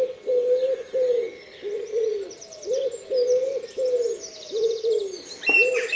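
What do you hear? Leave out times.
Dawn chorus of birds.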